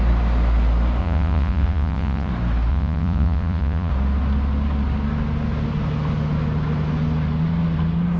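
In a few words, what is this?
truck engine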